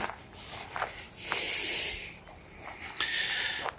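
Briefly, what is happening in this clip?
A person breathing heavily close to the microphone while walking.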